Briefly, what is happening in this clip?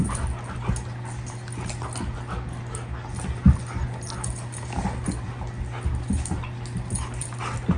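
Irish Setter dogs play-wrestling: dog noises mixed with scuffling and knocking of paws and bodies on carpet and a leather couch.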